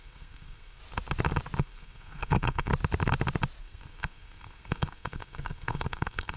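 Via ferrata climbing gear, carabiners and lanyard, clinking and rattling against the iron rungs and rock in quick bursts of clicks, with low bumps as the climber moves.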